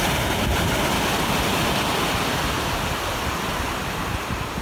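Sea waves breaking on a shingle beach: a wave crashes just as the sound begins, and its wash hisses and slowly dies away. Wind buffets the microphone underneath.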